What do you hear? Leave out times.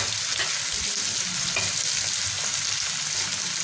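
Chopped onions and garlic sizzling in hot oil in a frying pan, a steady hiss. A metal spatula scrapes and knocks against the pan now and then as they are stirred.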